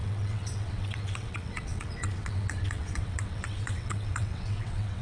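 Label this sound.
animal call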